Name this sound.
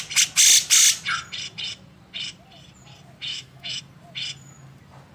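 bulbul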